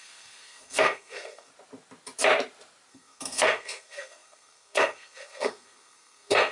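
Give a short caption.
Kitchen knife slicing a zucchini into rounds on a plastic cutting board.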